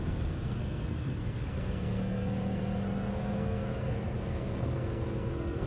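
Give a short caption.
Sport motorcycle engine running under way and accelerating.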